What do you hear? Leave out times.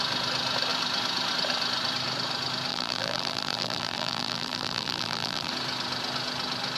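Suzuki Alto's small three-cylinder petrol engine idling steadily while its cooling system is topped up and bled of air.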